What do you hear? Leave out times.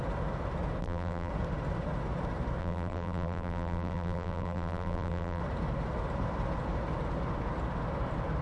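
British Rail Class 08 diesel-electric shunter's English Electric six-cylinder engine running steadily at low revs, with a thin steady whine above the engine note.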